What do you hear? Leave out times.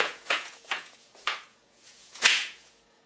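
Two restless border collies on a wooden floor: their claws click and tap irregularly.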